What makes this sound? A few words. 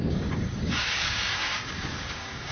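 steam locomotive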